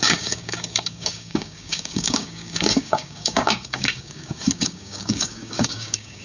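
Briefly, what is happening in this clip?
Blue plastic funnel being worked into the transmission dipstick tube by hand.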